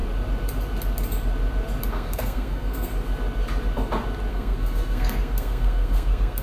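Scattered sharp computer mouse clicks over a steady low electrical hum and a faint steady high tone.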